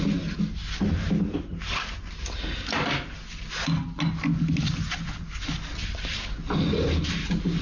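Lathe chuck being turned by hand and its jaw screw worked with a chuck key: a run of metal clicks and clunks, the loudest about two and a half and three and a half seconds in. This is a part being dialled in true against a dial indicator, the high spot nudged out by adjusting the jaws.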